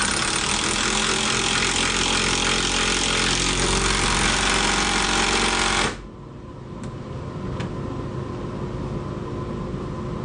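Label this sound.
cordless drill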